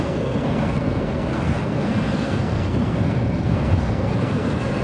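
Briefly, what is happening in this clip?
Double-stack intermodal freight train's well cars rolling past: a steady rumble with the clickety-clack of steel wheels over the rail joints, and a thin steady high tone riding over it.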